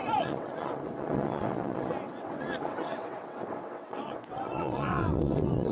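Distant shouts and calls from rugby players on an open pitch. Wind rumbles on the microphone, growing louder near the end.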